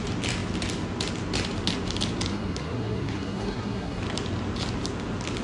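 Scissors snipping through a plastic courier mailer bag: a quick, irregular series of sharp snips and crackles of the plastic, over a steady low hum.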